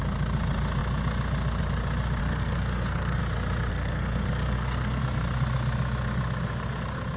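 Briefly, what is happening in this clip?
Tractor diesel engine running steadily at low speed while one tractor tows another.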